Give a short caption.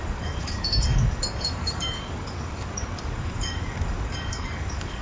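Light metal chimes tinkling at irregular moments over a low wind rumble on the microphone.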